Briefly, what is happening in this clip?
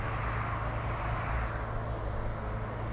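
Steady engine hum mixed with road traffic noise, swelling and easing a little.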